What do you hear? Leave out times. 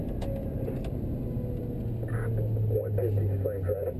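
Cab noise inside a 2005 Chevrolet C4500 ambulance at highway speed: a steady rumble of its Duramax diesel engine and the road.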